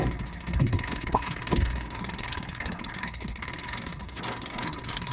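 Boat trailer's hand winch being cranked to pull a small motorboat up onto the trailer, giving a few knocks and clicks, one sharp click about one and a half seconds in, over a steady rushing background.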